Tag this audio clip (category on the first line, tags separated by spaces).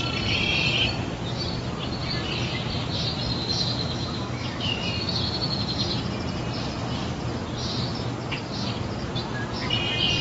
Soundscapes > Nature
nature field-recording park outdoors spring birds